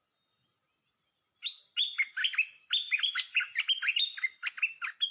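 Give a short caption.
Bulbul calls.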